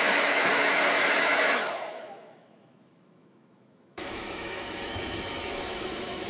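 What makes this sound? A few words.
fan motor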